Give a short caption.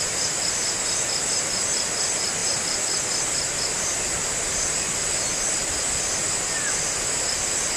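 Insects trilling in a steady high-pitched chorus with a fine pulsing texture, over a faint even hiss.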